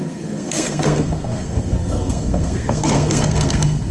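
Indistinct voices of people talking in the background, with several short sharp clicks or knocks, a few of them bunched together near the end.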